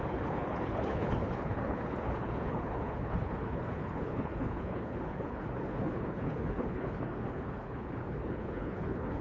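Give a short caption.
Freight train rolling slowly through a rail yard: a steady rumble of cars on the rails.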